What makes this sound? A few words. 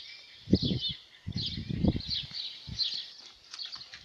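birds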